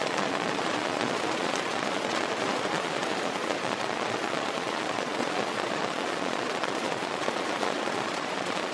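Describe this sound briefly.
Heavy, driving rain falling, a steady, even hiss.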